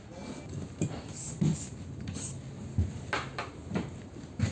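Six short knocks and clanks as metal items are handled and set down on a steel work stand, the loudest about one and a half seconds in.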